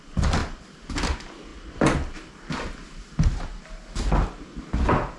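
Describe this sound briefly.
Footsteps thudding on the wooden floorboards of an old wooden school building.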